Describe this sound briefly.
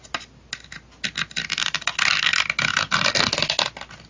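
Scratching and rubbing over the faceted resin drills of a diamond-painting canvas, in irregular strokes with small clicks and short pauses.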